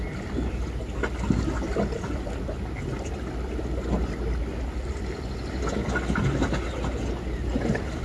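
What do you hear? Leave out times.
Calm sea lapping gently against a rocky shore, with small irregular splashes and trickles over a steady low rumble.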